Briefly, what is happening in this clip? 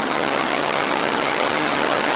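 Steady hiss of railway platform ambience.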